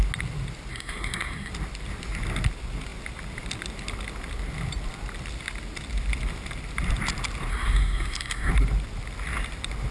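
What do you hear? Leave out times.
Skis sliding through deep powder snow.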